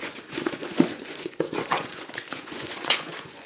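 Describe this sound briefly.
Parcel packaging crinkling and rustling as it is pulled open by hand, in irregular bursts with sharp crackles.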